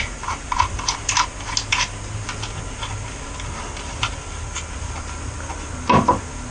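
Storm door insert retainer clips being handled and fitted: a run of light clicks and taps, then a pause and a sharp knock with a smaller one right after it about five and a half seconds in.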